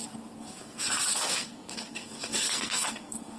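Paper pages of a picture book rustling as they are turned by hand, in several short bursts; the longest and loudest comes about a second in.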